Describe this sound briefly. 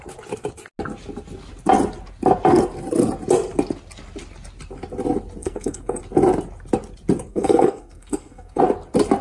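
Samoyed puppy chewing and licking a block of ice in a stainless steel dog bowl: irregular crunches and clicks, with the ice knocking against the metal bowl.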